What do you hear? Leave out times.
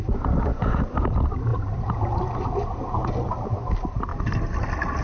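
Underwater bubbling and gurgling from a diver's exhaled air, with many knocks and scrapes of diving gear against the camera housing.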